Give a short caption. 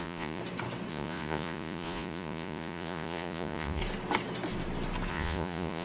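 Wooden spoon stirring thick barbecue sauce in a stainless steel pot, with scattered light clicks and scrapes against the pot over a steady simmer.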